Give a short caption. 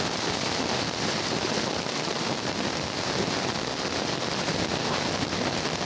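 Heavy rain pouring steadily onto paved streets, an even hiss with no letup.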